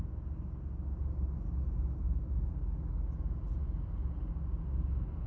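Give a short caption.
Steady low rumble inside a car's cabin, the engine idling while the car waits at a red light.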